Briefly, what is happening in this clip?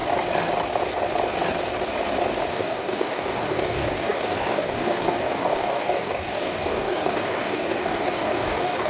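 Wood lathe running while a hand chisel cuts into the spinning wooden workpiece, a continuous scraping of shavings over the lathe's motor hum.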